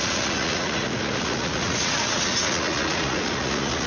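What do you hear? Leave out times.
Double-stack intermodal freight train rolling past at speed.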